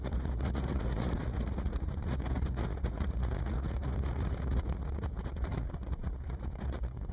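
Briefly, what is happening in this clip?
Onboard sound of a 750 cc inline-four sport motorcycle riding, its engine note mixed with wind noise on the microphone.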